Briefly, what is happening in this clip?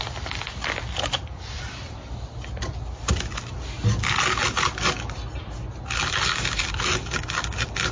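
Fine copper wire scrap being pressed and stuffed by hand into a crucible. It crinkles and scratches.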